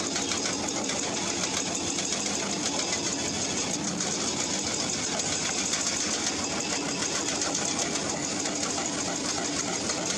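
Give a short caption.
Hydraulic breaker on a Doosan DX225LCA excavator hammering limestone, a rapid, continuous pounding with the excavator's diesel engine running under it.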